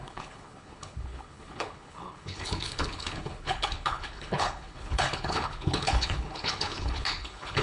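A pet-door flap knocking and rattling in its frame as a fat cat squeezes through it: a run of irregular light knocks and clicks, the loudest about halfway through.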